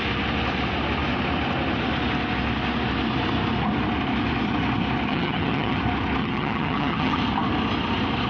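Diesel engine of a container-hauling tractor truck running steadily at idle.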